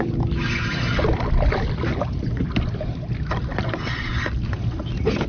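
Water sloshing against a plastic kayak hull, with scattered clicks and knocks from handling a spinning rod and reel.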